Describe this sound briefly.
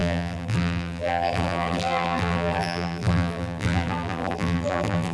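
Basketball game in a gym: a ball bouncing on the hardwood floor and sneakers squeaking in short high chirps, over spectators' voices and shouts echoing in the hall.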